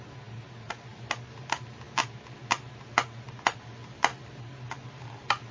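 Fingertips tapping on a hard plastic toy make-up purse: about ten sharp clicks, roughly two a second, starting a little over half a second in and stopping near the end.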